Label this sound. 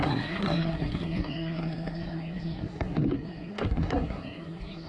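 kayak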